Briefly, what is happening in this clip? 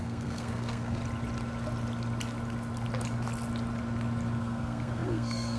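Steady low hum with water trickling in a shallow alligator pool, and scattered faint clicks.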